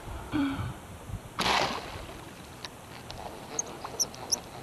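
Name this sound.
bow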